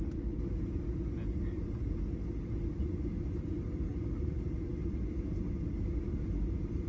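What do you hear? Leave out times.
Steady low rumble of cabin noise inside a Boeing 737-800 taxiing after landing: the jet engines' drone mixed with the wheels rolling over the pavement, holding an even level throughout.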